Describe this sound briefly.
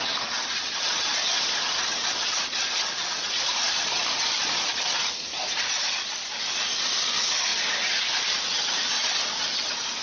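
A jet of water from a hose spraying the dusty exhaust-fan grille, fan blade and wet floor: a steady hissing spatter.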